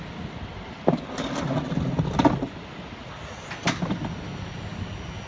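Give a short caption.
Metal tail lift platform being folded up by hand.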